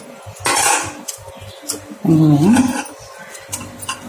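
A steel spoon clinks against a steel bowl a little under a second in, with smaller ticks of utensils afterwards, while puris are filled with mashed potato. Around the middle comes a brief voice-like sound that rises in pitch.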